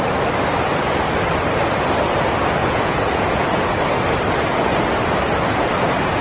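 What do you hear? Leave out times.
Shallow stream rushing over rocks and a small cascade: a steady rushing of water.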